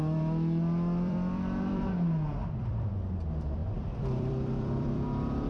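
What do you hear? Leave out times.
Race car engine heard from inside the car on track.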